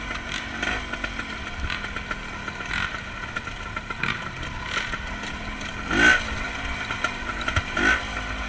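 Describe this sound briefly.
Single-cylinder dirt bike engine running under load, the throttle opened and closed in short bursts so the revs rise and fall several times. There is some clatter from the bike over rough ground.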